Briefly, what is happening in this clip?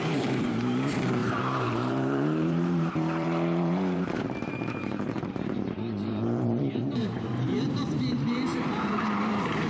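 Ford Fiesta Proto rally car's engine revving hard through a tight stage, its pitch climbing and dropping again and again as it accelerates, lifts off and brakes for the corners, with tyres skidding on the tarmac.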